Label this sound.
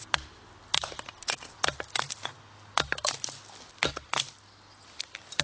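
knife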